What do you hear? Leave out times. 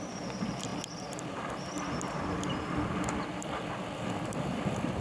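Bicycle rolling over rough asphalt: a steady low tyre and road rumble with scattered sharp little clicks and rattles from the bike.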